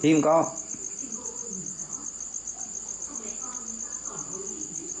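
A cricket trilling continuously: one high, rapidly pulsing note that holds steady, with faint voices in the background.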